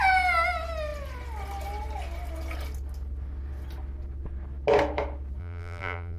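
Water poured from a plastic jug into a steel cooking pot, with a tone that slides down in pitch over the first three seconds. A single sharp knock about five seconds in.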